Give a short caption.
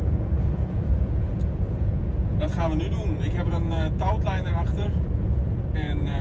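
Steady low drone of a DAF truck's engine and tyres heard inside the cab while driving at highway speed.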